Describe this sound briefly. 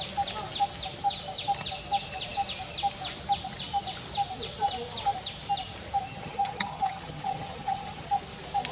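Birds calling.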